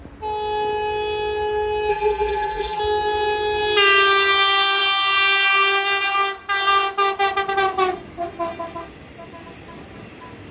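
Alstom X'Trapolis electric train's horn sounding. It starts as one long steady note, swells into a louder two-note chord about four seconds in, then breaks into a rapid string of short toots that stop about two seconds before the end.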